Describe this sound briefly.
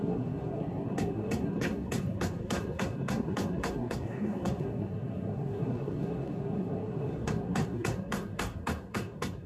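A hand hammer forging hot 80CrV2 knife steel on a 66 lb cast steel anvil, drawing out the blade's tip.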